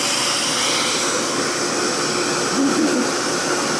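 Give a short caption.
RevAir reverse hair dryer running steadily on speed setting 2: its suction motor pulling air through the hose and wand makes a constant vacuum-like whoosh with a faint steady whine, as it draws wet hair into the wand and dries it with unheated air.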